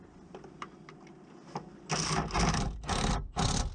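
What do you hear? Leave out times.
Socket tools working on bolts on a car's gearbox casing. Scattered metallic clicks and scrapes come first.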